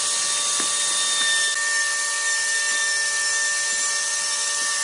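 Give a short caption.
Dongcheng plunge router running at speed, its bit cutting a shallow groove into a wooden board: a steady high whine over the hiss of cutting wood, with a few faint clicks.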